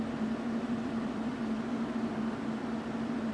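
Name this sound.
hum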